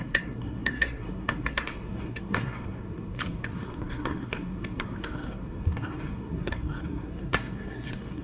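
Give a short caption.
Close-up crunching and chewing of frozen black sesame seeds with passion fruit: many short crisp crackles, some in quick clusters. A metal spoon now and then clinks and scrapes the glass bowl.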